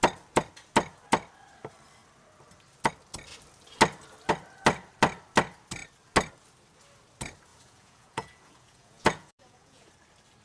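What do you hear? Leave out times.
Cleaver chopping a fresh root on a thick wooden chopping board.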